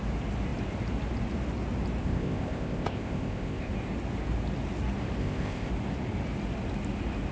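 Hot oil sizzling and bubbling steadily in a large wok as battered pieces deep-fry, with a low steady hum underneath and a single sharp tick about three seconds in.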